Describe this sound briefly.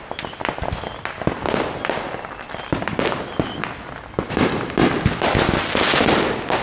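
Fireworks display: aerial shells launching and bursting in a fast, irregular series of bangs and pops, with a few longer hissing stretches among them.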